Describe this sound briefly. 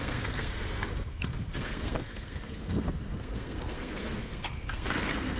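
Wind buffeting the microphone and a mountain bike's tyres rumbling over a dusty dirt trail at speed, with scattered sharp clicks and knocks as the bike hits bumps.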